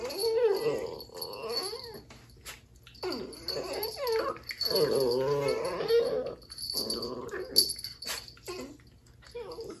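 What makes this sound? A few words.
dog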